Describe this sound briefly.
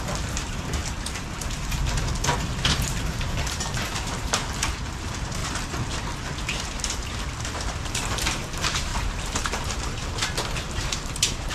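Marble-sized hail pelting wet pavement and the garage roof: a dense, irregular patter of sharp ticks over a steady hiss.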